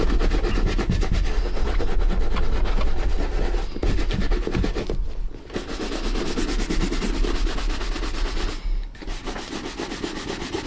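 A stiff shoe brush scrubbed rapidly back and forth over the black Klondike leather of a Red Wing 9874 work boot, working in leather cream: a continuous rasping rub that breaks off briefly twice.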